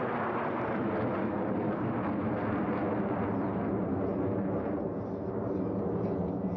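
Loud, steady jet engine noise from Blue Angels F/A-18 Super Hornets flying past, easing slightly about four and a half seconds in.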